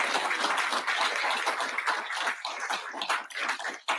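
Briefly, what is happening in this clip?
Audience applauding.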